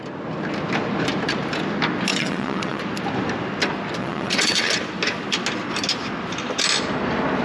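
Scattered light metallic clicks and clinks as an aluminium roller-furler foil and its rigging wire are handled on sawhorses, over a steady outdoor background noise.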